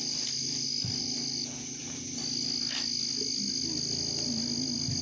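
Steady chorus of night insects, trilling in two continuous high tones, over a low steady hum. A single faint distant firecracker pop about two and a half seconds in.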